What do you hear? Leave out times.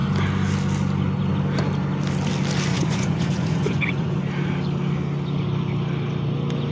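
A vehicle engine idling steadily, a constant low hum.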